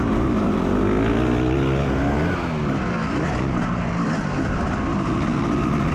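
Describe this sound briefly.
Yamaha YZ250 two-stroke motocross engine being ridden hard, revving up and down. Its pitch repeatedly climbs and drops as the rider accelerates and shifts gears.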